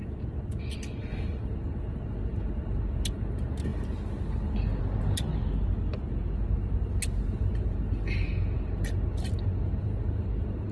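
Steady low rumble of a car, heard inside its cabin, with about seven sharp clicks scattered through it.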